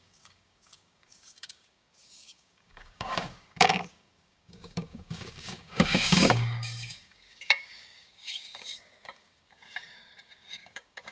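Handling noises of camp cooking gear: rubbing, scraping and scattered clicks and knocks as a Jetboil stove and an insulated coffee bottle are picked up and opened, loudest about three and a half and about five and a half seconds in.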